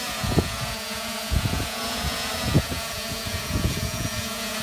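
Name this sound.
drone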